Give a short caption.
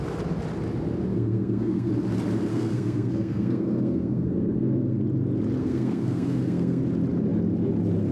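Offshore powerboats running past at speed: a steady, low multi-engine drone over rushing water and spray.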